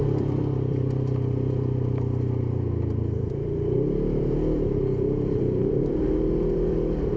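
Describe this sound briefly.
Side-by-side UTV engine running hard and revving, its pitch rising and falling with the throttle and shifting several times.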